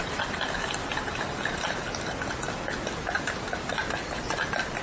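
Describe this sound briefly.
Small plastic spoon stirring a thick hand-feeding formula paste in a small cup, scraping and clicking irregularly against the cup's sides and bottom.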